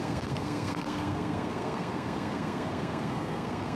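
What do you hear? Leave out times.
Steady outdoor ambience of a splashing water fountain and traffic noise.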